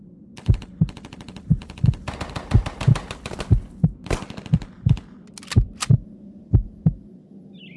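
Deep thumps in a steady rhythm, about three a second, with crackling rustle over the first half; the thumps stop near the end, leaving a faint hum.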